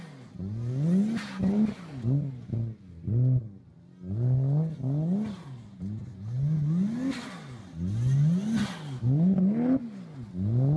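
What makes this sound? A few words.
car engine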